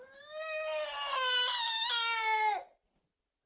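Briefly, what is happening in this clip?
A toddler of about two and a quarter crying: two long wailing cries.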